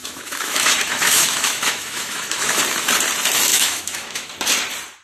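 Crinkling and rustling of book packaging and paper being handled, which stops abruptly near the end.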